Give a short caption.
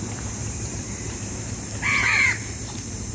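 A crow cawing again and again.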